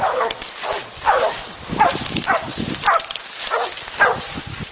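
Hunting dogs barking repeatedly, about two barks a second, while baying a feral hog.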